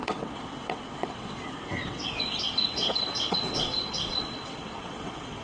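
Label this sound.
bird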